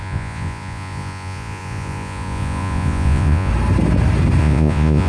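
Low rumble of a car driving slowly, heard from the cabin with the window open. From about three seconds in, wind buffets the microphone, growing louder.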